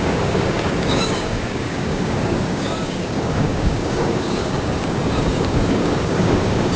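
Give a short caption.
Northern lapwings calling again and again.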